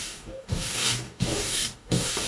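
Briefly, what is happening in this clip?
Hands sweeping and rubbing across the plastic protective film of a diamond painting canvas.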